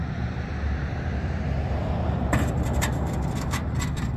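Powered fold-out wheelchair ramp of a minivan conversion unfolding out of the sliding door under its motor: a steady low hum, then from about halfway through a run of sharp metallic clicks and knocks as the ramp lowers.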